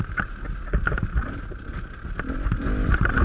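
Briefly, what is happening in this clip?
Dirt bike engine running under load on a rough trail, revving up and falling back several times, with frequent knocks and clatter from the bike bouncing over bumps.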